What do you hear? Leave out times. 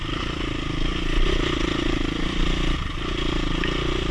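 Dirt bike engine under way.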